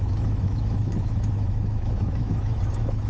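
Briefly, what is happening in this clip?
Benelli TRK 502X's parallel-twin engine running at low revs as the motorcycle rides a dirt track.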